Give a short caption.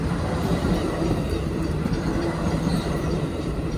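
Amtrak Superliner bi-level passenger cars rolling past, a steady rumble and clatter of steel wheels on the rails that grows slightly louder.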